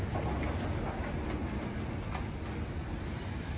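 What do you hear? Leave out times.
A load of logs sliding off a tilting self-dumping log barge into the water: a steady heavy rumble with scattered clatters and splashing.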